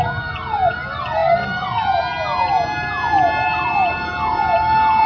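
Several fire truck sirens sounding at once over low engine rumble, heard from inside a car. One repeats a quick falling sweep about twice a second, while others hold long, slowly rising wails.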